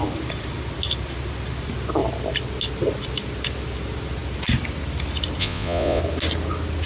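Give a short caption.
Small parts of a Sig Sauer P365 striker assembly and slide clicking lightly as the striker is pushed down and the slide back plate is worked into place. The clicks are sparse and irregular.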